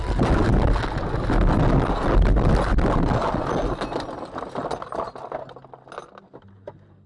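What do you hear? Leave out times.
Vehicle crash.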